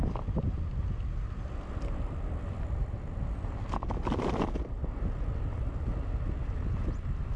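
Wind rushing over a handlebar-mounted GoPro's microphone while cycling, a steady low rumble, with a brief louder rush lasting about a second, about three and a half seconds in.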